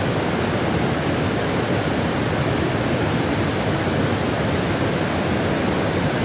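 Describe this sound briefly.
Fukiware Falls on the Katashina River: a steady, unbroken rush of water pouring over a wide rock ledge, running at fairly low flow.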